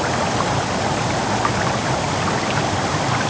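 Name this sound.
river rapids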